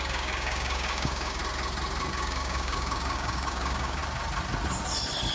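Forklift engine running steadily at idle with a low rumble, holding a lifted truck cab; a brief hiss comes in about five seconds in.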